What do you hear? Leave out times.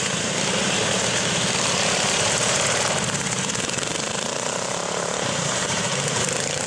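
Racing garden tractors' small engines running hard.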